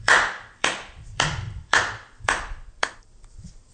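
One person clapping slowly, six claps about half a second apart, each with a short room echo.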